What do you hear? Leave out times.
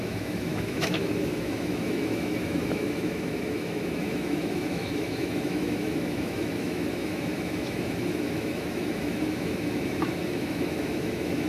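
Steady mechanical whirring drone from workshop equipment running in the background.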